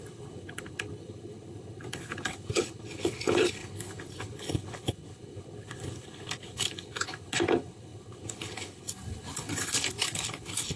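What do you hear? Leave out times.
Paper and photo prints being handled on a craft table: soft rustles, slides and light taps, with a few sharper knocks.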